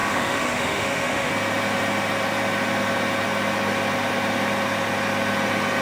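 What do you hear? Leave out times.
A large engine running steadily at a constant idle, with a steady whine over it.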